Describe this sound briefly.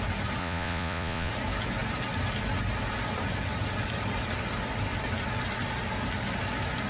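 Onions and garlic sizzling steadily in oil in a non-stick wok, with scattered light scrapes and ticks of a spatula stirring them.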